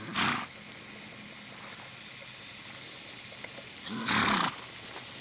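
A Thoroughbred horse snorting twice, short noisy exhales about four seconds apart, the second longer and louder.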